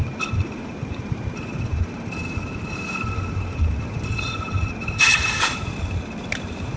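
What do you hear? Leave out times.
On-car brake lathe spinning a cast-iron brake rotor while its cutting bits skim the rusted friction surface: a steady high-pitched ringing over a low motor hum.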